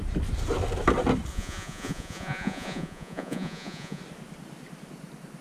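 A sharp knock, then a low rumble with scattered knocks and rattles of fishing gear being handled in a small boat. The rumble dies away after about two seconds, leaving only faint clicks.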